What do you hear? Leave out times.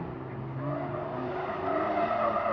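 Audi A6 wagon driven hard through an autocross course, its engine revving up and down between the cones.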